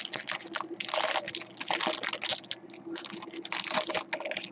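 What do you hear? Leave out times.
Plastic trading-card pack wrapper being torn open and crinkled in the hands.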